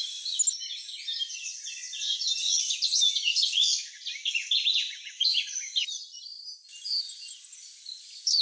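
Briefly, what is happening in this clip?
Goldcrests at the nest.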